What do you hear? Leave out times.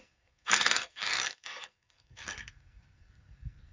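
Cordless impact wrench hammering in several short bursts on an oil-pump bolt in a John Deere 6466 engine block.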